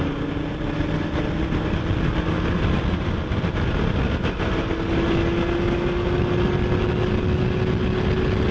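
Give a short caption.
2003 Honda CBR F4i's 600cc inline-four engine running at road speed under heavy wind and road rumble, its pitch rising and falling with the throttle.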